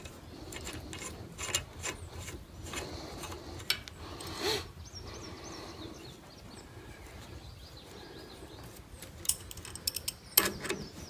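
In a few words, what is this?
wrench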